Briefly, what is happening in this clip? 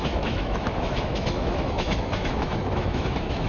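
Indonesian-built PT INKA passenger coaches of an express train running at speed, heard from an open coach window: a loud steady rumble of wheels on the rails with frequent clicks of the wheels over the rail joints.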